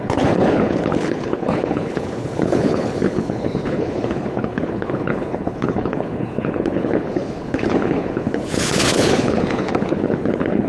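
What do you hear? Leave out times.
Fireworks and firecrackers going off: many sharp bangs and crackling.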